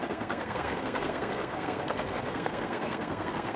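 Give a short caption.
Bell UH-1 Huey helicopter in flight, heard from aboard: a steady rapid chop of the rotor blades over continuous turbine noise with a steady whine. The noise holds level the whole time, with no change in pitch.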